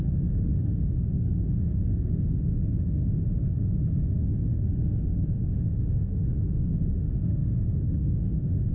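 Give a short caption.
Boeing 777-200 jet engines at takeoff thrust, heard from inside the cabin beside the wing, with the rumble of the takeoff roll: a loud, steady, deep noise that holds through the climb-out.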